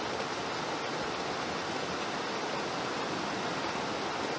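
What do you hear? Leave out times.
Steady rain falling, an even unbroken hiss with no drops or patters standing out.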